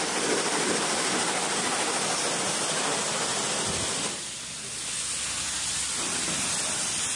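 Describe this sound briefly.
Pressure washer jet spraying water onto an RC car's plastic body and roll cage.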